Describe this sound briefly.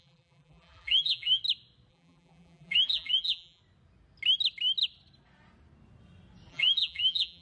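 Caged prenjak singing.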